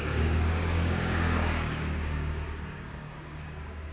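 A motor vehicle passing close by on the street. Its engine hum and tyre noise swell about a second in, then fade over the next two seconds.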